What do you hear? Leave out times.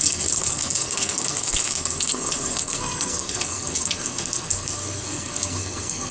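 Panch phoron spice seeds crackling and spitting in hot oil.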